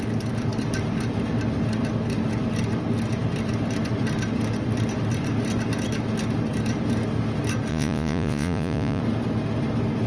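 Refrigeration machinery running with a steady low hum, over which a ratcheting wrench clicks in quick runs as a king valve stem is turned open; the clicking stops about three-quarters of the way through, with the valve open.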